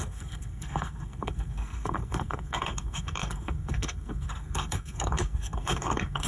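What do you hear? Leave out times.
Origami paper being folded and creased by hand: rustling, crinkling and scraping of the paper in short irregular crackles, with a couple of brief lulls.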